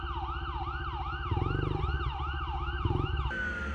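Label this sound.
siren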